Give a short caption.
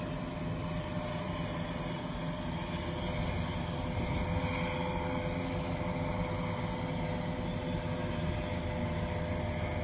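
Tugboat's diesel engines running with a steady low rumble and a held hum as it passes, with a few sudden low thumps along the way.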